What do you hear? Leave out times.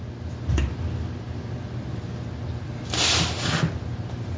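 Handling sounds on a workbench: a sharp click as the battery lead's connector is pushed onto the motor controller's wiring, a few faint clicks.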